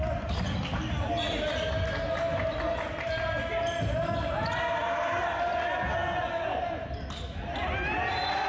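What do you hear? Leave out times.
Basketball bouncing on a hardwood gym floor during play, with players' voices calling out across a large, echoing gym.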